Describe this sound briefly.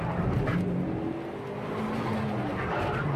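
Turbocharged Hyundai Tiburon 2.0-litre four-cylinder engine running hard on track, heard from inside the cabin over road and wind noise.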